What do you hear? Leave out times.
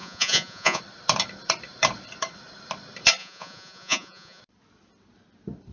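A metal spoon stirring chopped onion and butter frying in a stainless steel pot.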